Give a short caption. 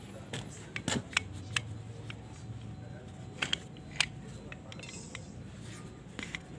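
Scattered light clicks and knocks of a removed throttle body being handled and wiped clean by hand.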